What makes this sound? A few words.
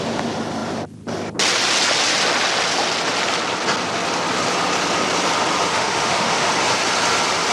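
engine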